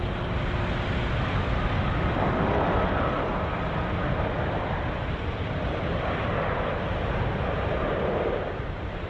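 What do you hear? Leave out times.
Airbus A350-1000's Rolls-Royce Trent XWB turbofan engines on final approach with landing gear down: a loud, steady jet rumble throughout.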